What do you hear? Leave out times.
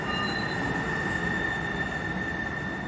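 Sound Transit Link light rail train rolling past along the platform as it pulls into the station: the steady rumble of the cars.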